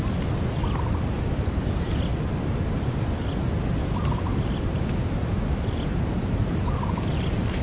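Tropical undergrowth ambience: a steady high-pitched insect drone, with faint short calls about once a second over a low steady rumble.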